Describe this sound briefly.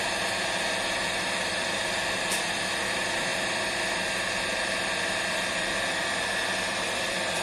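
Commercial bakery dough mixer running steadily.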